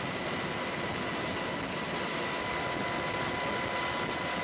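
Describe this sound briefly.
AH-64 Apache attack helicopters flying past: a steady rushing rotor and engine noise with a constant high turbine whine.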